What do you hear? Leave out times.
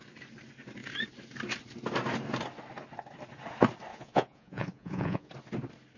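Dishes washed by hand in a sink: plastic bowls and kitchenware knocking and clattering at irregular moments, with sponge scrubbing and the tap running at times.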